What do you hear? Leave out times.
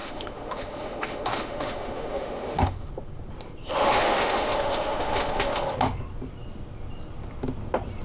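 Flush water rushing into the bowl of a Thetford Aqua-Magic Residence RV toilet, in two spells that are each cut off by a sharp click as the flush is let go. The toilet drips at the back whenever it is flushed, which the owners put down to a leaking seal in its water pump.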